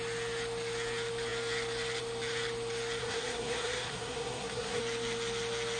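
Electric nail drill running steadily, its ball-shaped bur grinding down a toenail thickened by fungal infection: a constant motor tone with a grinding hiss over it.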